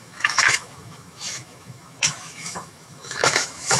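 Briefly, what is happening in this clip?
Pages of a hardcover picture book being turned by hand: a few faint, separate paper flips and rustles with quiet between them.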